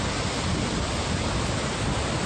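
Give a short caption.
Steady, loud roar of the Bad Gastein waterfall, water crashing down over rocks.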